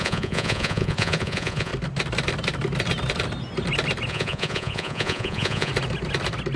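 A flock of birds flapping their wings in a dense, rapid clatter. Short chirping calls repeat over it from about three and a half seconds in. The sound starts suddenly just after the beginning.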